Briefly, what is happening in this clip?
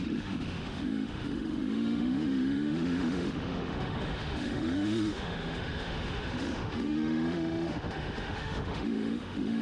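Husqvarna TE250 two-stroke single-cylinder dirt bike engine ridden hard along a trail, its pitch rising and falling over and over as the throttle is opened and closed and gears change.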